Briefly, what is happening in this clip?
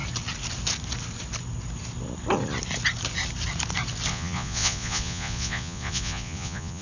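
Puppies play-fighting on grass: rustling and scuffling with a few short puppy vocalisations.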